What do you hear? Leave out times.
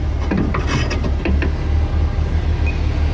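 Metal clanks and knocks as a Lexus GS350's electric power steering rack is worked free from under the car and handled, over a steady low hum. There are a few sharp knocks.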